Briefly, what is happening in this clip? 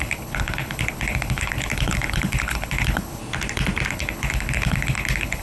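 Typing on a Royal Kludge R75 mechanical keyboard fitted with lubed RK Brown tactile switches.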